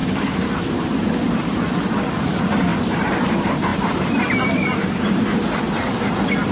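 Wetland bird sounds: a steady low background with busy, duck-like calling and scattered short, high chirps and whistles from birds.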